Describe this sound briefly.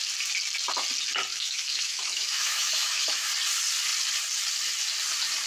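Sliced onion, ginger and garlic sizzling in hot oil in a metal karahi, stirred with a wooden spatula that knocks and scrapes against the pan.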